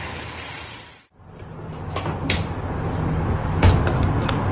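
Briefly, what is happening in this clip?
A few light clinks of chopsticks on a ceramic bowl.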